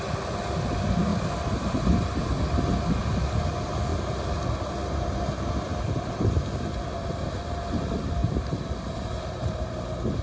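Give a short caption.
Kubota M6040SU tractor's diesel engine running steadily under load while it drives a rear rotary tiller through wet paddy soil. A whine rises and falls slightly over the engine noise, with irregular knocks and clatter throughout.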